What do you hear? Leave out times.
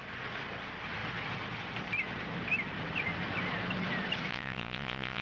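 Small birds chirping in short, high, falling calls over a low rumble that slowly grows louder.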